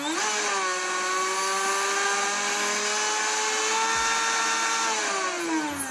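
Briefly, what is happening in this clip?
Brushless motor and drive shaft of a Joysway US-1 RC boat on a 4S LiPo, run out of the water.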